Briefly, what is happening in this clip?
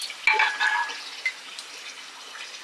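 Metal ladle clinking and scraping against an aluminium pot and bowls as soup is ladled out. A run of separate sharp clinks, some ringing briefly.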